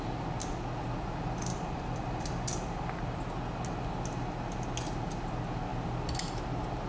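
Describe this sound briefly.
Light, scattered clicks and ticks of small drone parts being handled and fitted by hand during reassembly, over a steady low hum.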